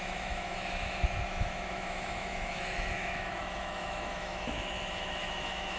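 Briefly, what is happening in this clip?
Cordless electric hair clipper running with a steady hum as it trims hair over a comb, with a few soft handling bumps.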